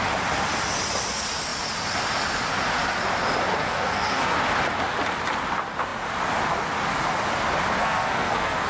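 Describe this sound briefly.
Steady road traffic noise from cars passing on the bridge roadway, a continuous rumble and hiss that swells and dips slightly, with wind buffeting the microphone.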